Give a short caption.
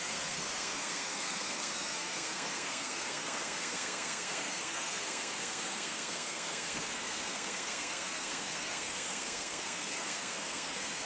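Waterfall: a steady, loud rush of falling and splashing water.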